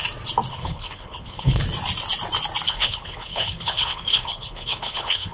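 Metal fork stirring a thick flour-and-egg batter in a ceramic bowl, clicking and scraping against the bowl in quick repeated strokes.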